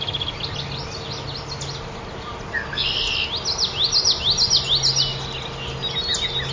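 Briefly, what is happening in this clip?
Songbirds singing.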